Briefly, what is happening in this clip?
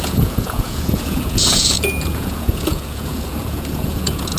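Wind on the microphone over a steady low rumble of a boat on open water.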